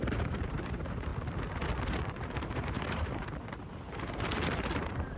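Wind buffeting the microphone aboard a catamaran under way: a loud, rough, gusting rush, heaviest in the lows, that eases briefly about four seconds in and then swells again.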